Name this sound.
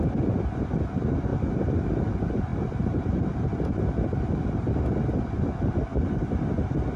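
rumble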